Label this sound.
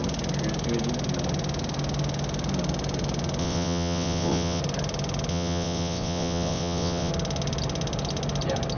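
dosing pump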